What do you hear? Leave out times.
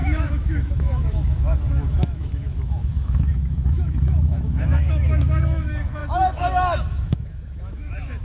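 Wind rumbling on the microphone, with distant shouting voices of players and spectators at a youth football match.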